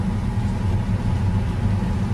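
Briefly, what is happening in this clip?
Car engine and tyre noise on a wet road, heard from inside the cabin: a loud, steady low rumble.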